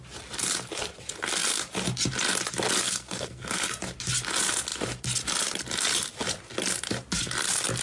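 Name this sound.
slime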